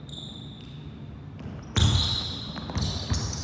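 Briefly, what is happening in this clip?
A basketball bouncing and thudding on a hardwood gym floor during one-on-one play.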